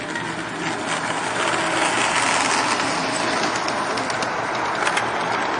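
G-gauge model freight train rolling past at track level: a steady rumble of wheels on the rails that grows louder as the train comes near, with a few sharp clicks from the wheels at the rail joints.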